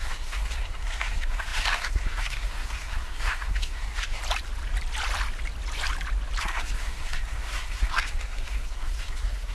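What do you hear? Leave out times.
Aquarium water bubbling and trickling in a dense, irregular patter, over a steady low hum.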